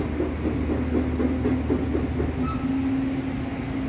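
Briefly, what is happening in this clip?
Heavy diesel truck engine idling steadily, a constant low hum.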